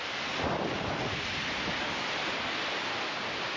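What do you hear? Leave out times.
Sea surf washing against the rocks below the cliff.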